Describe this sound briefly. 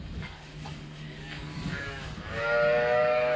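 Young dairy calves bawling in their pens.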